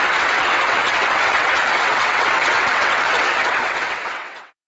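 Applause: dense, steady clapping that fades out and stops about four and a half seconds in.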